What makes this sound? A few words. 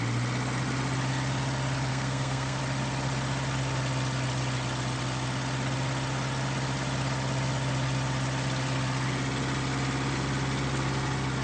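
aircraft engine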